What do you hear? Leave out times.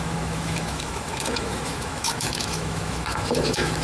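Irregular small metallic clicks, taps and scrapes of a screwdriver working on the ignition points and condenser inside a Massey-Harris tractor's distributor.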